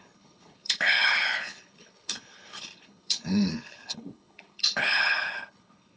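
A person tasting a sip of beer: mouth clicks and lip smacks, a breathy exhale through the mouth about a second in and another near the end, and a short low hum in between.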